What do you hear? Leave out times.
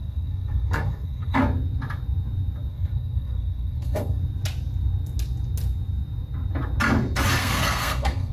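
Sheet-metal plates and tools being handled on a table: scattered sharp knocks and clanks of metal.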